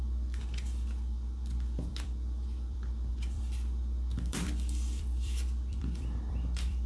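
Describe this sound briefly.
Light clicks and taps at irregular intervals as a diamond painting drill pen picks up resin drills from a tray and presses them onto the canvas.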